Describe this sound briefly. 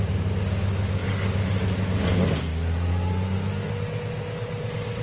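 FAE UMM/DT 225 forestry mulcher on a Deutz-Fahr tractor, running and chewing into the branches of a felled tree: the diesel engine drones steadily under a steady whine.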